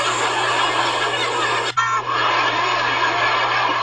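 Laughter amid dense crowd-like noise, heard as a television soundtrack picked up in the room. It drops out for an instant at an abrupt edit about halfway through, then goes on much the same.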